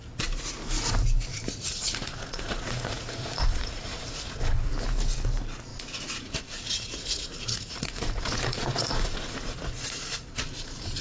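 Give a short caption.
Hands squeezing, crumbling and sifting powdery reformed gym chalk in a metal bowl: soft crunching and gritty crackling in uneven bursts, with a few sharper cracks as clumps break.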